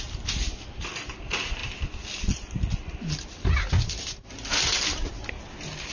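Thin sheet of kite paper rustling and crinkling as hands smooth and fold it against a hard floor, with light taps throughout and two dull thumps about three and a half seconds in.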